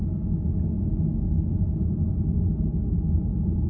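A steady low drone with no speech, level throughout, made of low sustained tones with a rumbling undertone.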